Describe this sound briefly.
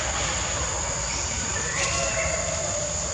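Insects keep up a steady high-pitched drone.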